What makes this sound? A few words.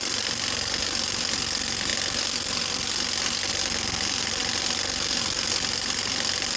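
impact wrench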